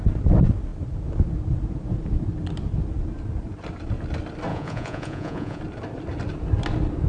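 Domestic sewing machine stitching a seam through cotton fabric, running steadily with a fine rapid ticking of the needle mechanism. A loud thump about half a second in.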